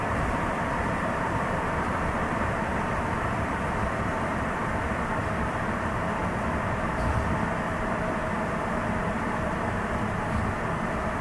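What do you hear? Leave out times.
Sapporo Municipal Subway 9000 series rubber-tyred train running between stations, heard from inside the car: a steady running rumble with faint motor whines.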